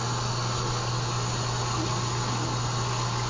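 Tap water running steadily into a ceramic bathroom sink and splashing over a small glass pipe rinsed under the stream, with a steady low hum underneath.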